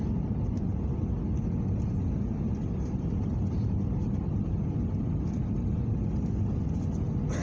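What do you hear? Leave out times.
Steady engine and airflow noise inside an airliner's passenger cabin on approach to landing, deep and even throughout.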